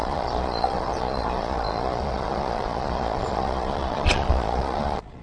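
Outdoor ambience: a steady low rush of background noise with a few short, high bird chirps, and a single sharp click about four seconds in. The rush cuts off suddenly near the end, leaving a much quieter background.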